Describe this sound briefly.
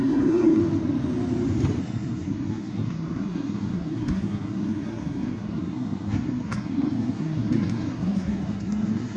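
Motor vehicle engines running steadily, their pitch wavering.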